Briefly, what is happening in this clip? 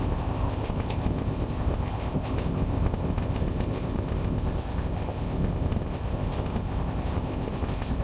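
Passenger train carriage running along the track, heard at an open window: a steady loud rumble and rush of passing air with the wheels clattering over the rails.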